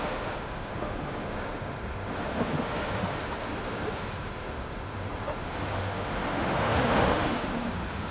淡水海關碼頭, Tamsui Dist., New Taipei City - At the quayside
At the quayside, Tide
Binaural recordings
Sony PCM D50 + Soundman OKM II
Tamsui District, New Taipei City, Taiwan